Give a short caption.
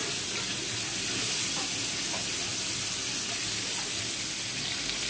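Fish frying in hot oil in a pan: a steady sizzle.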